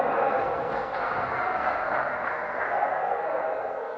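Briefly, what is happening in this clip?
Volleyball players calling and shouting to each other in an echoing sports hall.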